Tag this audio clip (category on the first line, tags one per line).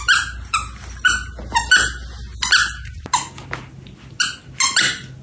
Sound effects > Objects / House appliances
meaning
squeaks
squeaky